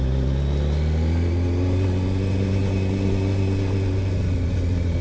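Motorcycle engine running under way, its revs climbing over the first two seconds and then holding steady.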